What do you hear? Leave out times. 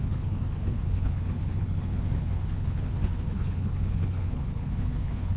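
A boat's outboard motor idling steadily in neutral, a low even hum.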